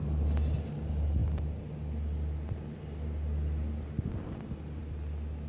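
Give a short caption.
Passenger train's coaches rolling away along the track, a low rumble that fades as the train recedes.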